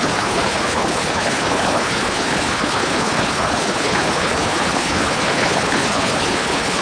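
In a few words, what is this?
river rapids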